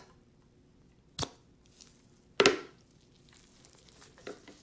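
Gloved hands pulling the straight attachment off a low-speed dental handpiece motor and handling the metal parts. A sharp click comes about one and a half seconds in, a louder knock about a second later, and a few faint clicks near the end.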